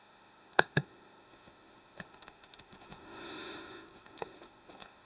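Computer clicks while drawing in a 3D modelling program: two sharp clicks close together about a second in, then a scatter of faint clicks and ticks with a brief soft rustle, over near silence.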